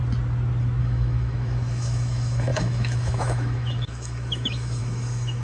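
A few faint, short peeps from baby chicks over a steady low hum, with a single sharp click about halfway through.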